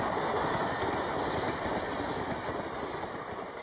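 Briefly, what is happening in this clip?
A train running on its rails.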